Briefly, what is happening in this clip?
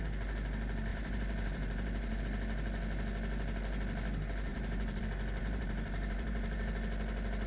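Wood-Mizer portable bandsaw mill's engine running at a steady speed, a loud, even machine drone with no change in pitch.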